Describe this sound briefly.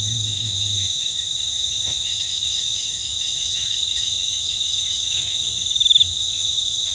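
Night chorus of insects, crickets trilling steadily in several high bands. There are a few short, low sounds.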